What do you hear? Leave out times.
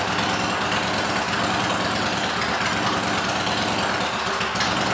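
Victory Vegas 8-Ball's 106-cubic-inch V-twin idling steadily through an aftermarket exhaust, just after being started.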